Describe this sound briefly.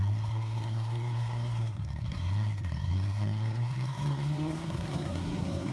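Modified compact demolition derby cars' engines revving hard under load as the cars shove against each other.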